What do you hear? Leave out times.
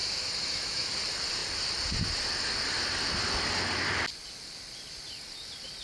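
Steady high insect chorus.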